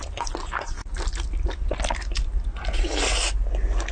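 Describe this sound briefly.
Close-miked eating: wet chewing and crunching with many short smacking mouth clicks, and now and then a wooden spoon scraping through food in a metal pot. A steady low hum runs underneath.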